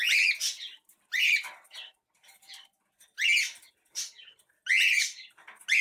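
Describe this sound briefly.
Cockatiels calling.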